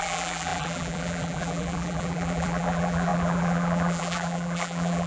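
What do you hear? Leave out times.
Tractor-driven shredder cum pulverizer running under load, a steady drone of the tractor and rotor with crackling and splintering as dry coconut fronds are fed in and chopped.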